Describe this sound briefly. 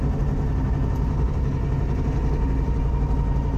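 Diesel tractor engine running steadily, heard from inside the cab, with a low, even drone.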